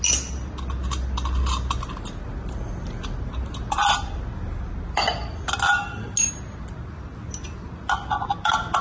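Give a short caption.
Cut-glass lamp shade and small metal fittings clinking and clicking as they are handled and unscrewed.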